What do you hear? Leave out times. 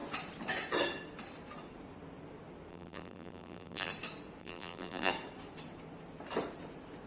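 A corrugated cardboard box being opened by hand, its flaps pulled apart and scraped.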